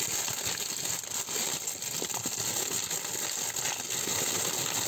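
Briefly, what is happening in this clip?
Thin clear plastic wrapping crinkling and crackling as fingers pick and pull at it to get it open. It is a quiet, continuous run of small crackles.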